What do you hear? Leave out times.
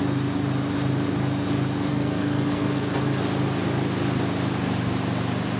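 Tow boat's engine running steadily at speed under a broad rush of water and wind.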